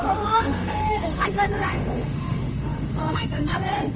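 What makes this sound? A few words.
vehicle horn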